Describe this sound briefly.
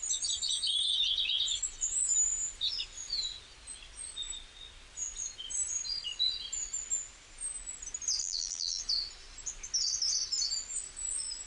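Small songbirds chirping and twittering: many short, high calls in quick runs that come and go, with quieter gaps between.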